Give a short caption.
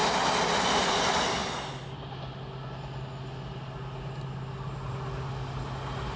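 Container freight trains passing.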